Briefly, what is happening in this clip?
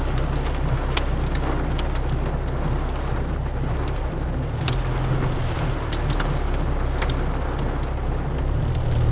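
Heavy rain pattering on a car's roof and windshield, heard from inside the cabin, over the steady low hum of the engine. Raindrops make many sharp ticks, a few of them louder.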